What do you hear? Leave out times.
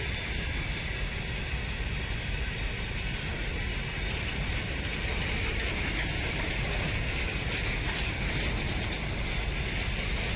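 Goods train running along the track.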